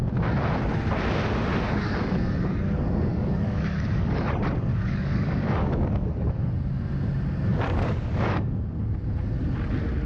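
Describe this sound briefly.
Snowmobile engine running steadily at speed, with repeated surges of rushing noise from wind and snow spray across the microphone.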